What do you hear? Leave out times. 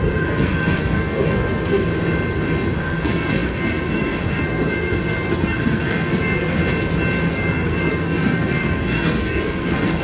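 Long freight train of tank cars rolling steadily past, its wheels clicking and clacking over the rail joints and the crossing. Above the rumble runs a steady high-pitched ringing of several held tones.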